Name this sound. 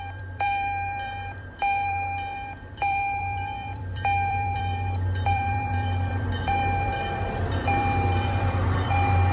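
locomotive bell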